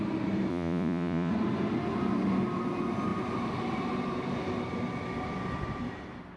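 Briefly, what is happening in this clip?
Comeng electric suburban train standing at the platform with a steady hum.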